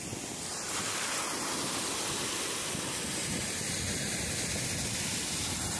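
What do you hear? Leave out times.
Rough sea surf breaking and washing in foam, with wind buffeting the microphone. The wash surges and eases several times.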